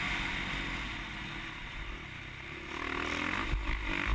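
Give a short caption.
Motocross bike engine ridden hard on a dirt track, heard from a camera mounted on the bike: the engine revs up and eases off again and again as the throttle is worked.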